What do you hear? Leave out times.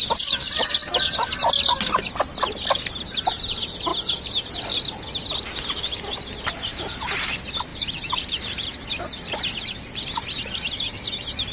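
A mother hen clucking as she feeds with her brood, while the young chicks keep up a rapid, high peeping.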